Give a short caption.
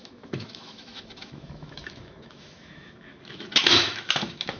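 Manual hand-held staple gun firing staples through cane webbing into a pine door frame.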